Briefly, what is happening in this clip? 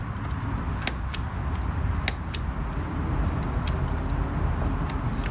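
A hand-lever grease gun being pumped stroke after stroke into the blade-spindle grease fitting of a mower deck.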